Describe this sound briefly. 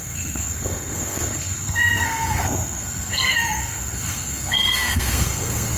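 Kittens meowing, about five short calls that fall in pitch, the last few close together.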